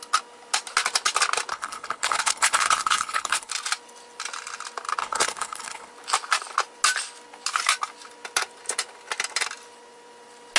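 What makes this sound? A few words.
rivet tool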